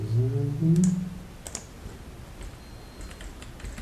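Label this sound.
computer mouse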